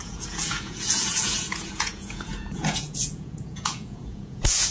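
Electric mosquito racket's high-voltage grid arcing to a screwdriver tip: one loud, sharp crack near the end. The spark shows the racket, repaired with a replacement capacitor, is generating high voltage again.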